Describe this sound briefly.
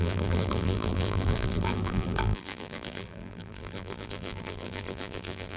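White radish (mooli) being grated on a metal hand grater and scraped with a vegetable peeler: quick repeated rasping strokes.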